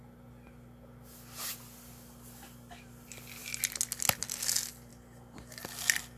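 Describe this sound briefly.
Crinkling and rustling with a few sharp clicks, over a steady low hum.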